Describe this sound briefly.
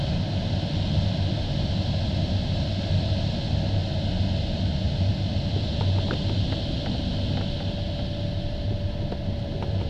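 Steady rush of airflow over an LS-4a glider in flight, heard inside the cockpit.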